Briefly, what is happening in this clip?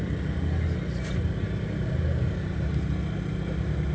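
An engine running steadily: a low, even rumble.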